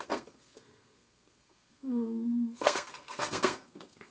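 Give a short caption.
Small metal cake-decorating piping tips clinking as they are rummaged through.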